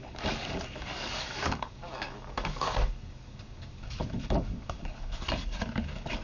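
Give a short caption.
Cardboard action-figure box being opened by hand: a knife cutting the tape, cardboard flaps rustling, and the clear plastic tray being worked out of the box.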